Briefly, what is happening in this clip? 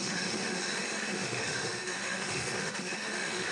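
Hand-turned stone quern (chakki) grinding grain, its upper stone spun fast on the lower one by a wooden handle: a steady stone-on-stone grinding noise.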